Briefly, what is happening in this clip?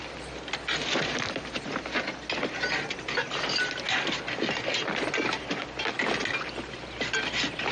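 Tin plates, cups and spoons clinking and scraping as stew is ladled out and eaten.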